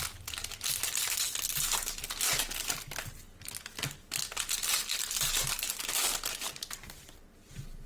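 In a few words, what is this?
card pack wrapper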